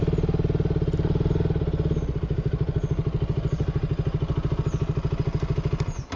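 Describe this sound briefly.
KTM Duke 200's single-cylinder four-stroke engine running steadily with an even, fast pulse.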